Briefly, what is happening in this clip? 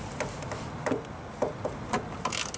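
Ratcheting screwdriver clicking as a T20 Torx screw holding the taillight assembly is backed out: a few scattered clicks.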